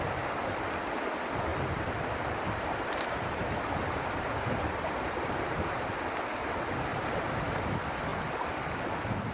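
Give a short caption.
Steady rush of a shallow river running over gravel riffles, with the angler's legs standing in the current.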